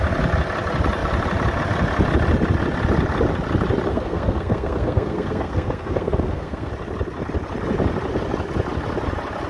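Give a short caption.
International Harvester 86 Hydro tractor engine idling steadily.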